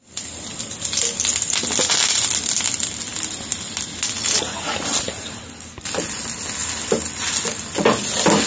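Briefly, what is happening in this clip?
Oil sizzling and crackling under a stuffed aloo paratha frying on a hot tawa, with a steel spoon scraping and tapping on it as the oil is spread.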